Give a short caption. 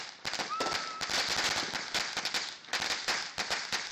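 A 4,000-count string of firecrackers going off, a rapid, unbroken crackle of sharp bangs.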